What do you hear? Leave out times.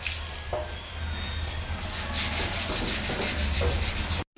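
Hand wet-sanding of a car fender with a sanding sponge.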